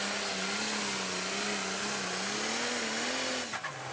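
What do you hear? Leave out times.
Ford 8630 pulling tractor's diesel engine running flat out under full load as it drags the pulling sled, a loud steady drone whose pitch wavers up and down.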